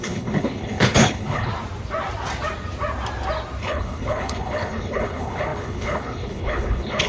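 A dog barking in a quick, steady run of short barks, starting about two seconds in, with one sharp knock about a second in.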